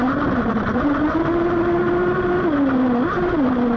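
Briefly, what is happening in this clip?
1/8-scale Kyosho Inferno Neo 3.0 buggy's nitro engine, heard up close, revving up and falling back over and over as the throttle is worked while it drives through grass. The engine is running very rich.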